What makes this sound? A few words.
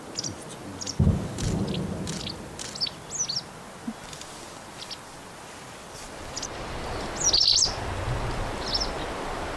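bird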